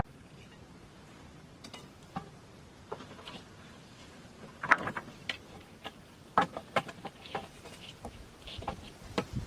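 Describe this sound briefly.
Wooden sticks and poles knocking and clacking as they are handled and fitted into a frame.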